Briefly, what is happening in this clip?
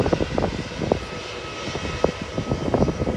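Four-engined Singapore Airlines Airbus A380 taking off at full thrust: a continuous crackling jet rumble that swells and ebbs as the airliner lifts off and climbs away.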